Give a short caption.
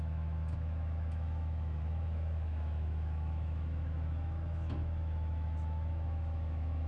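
Massey Ferguson tractor's diesel engine running steadily under load while ploughing, a low even hum.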